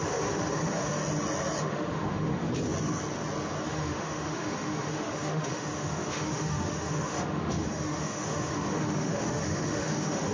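Steady drone of heavy diesel machinery running, a low, even engine hum with a constant pitch.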